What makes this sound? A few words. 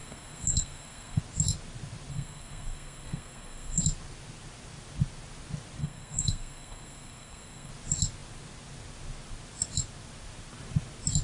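computer mouse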